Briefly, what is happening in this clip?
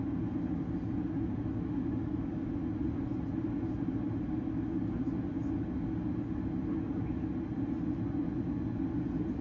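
Cabin noise of a Boeing 767-300 airliner in flight, heard from a window seat by the wing: a steady, unchanging low rumble of the jet engines and airflow.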